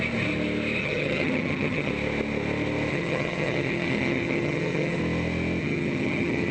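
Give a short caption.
Bandolero race car's single-cylinder Briggs & Stratton engine running hard at racing speed, heard from inside the cockpit.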